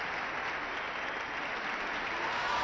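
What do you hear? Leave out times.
Concert hall audience applauding continuously.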